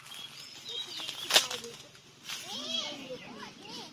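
Voices talking at a distance, too indistinct for words, with a single sharp snap or click about one and a half seconds in.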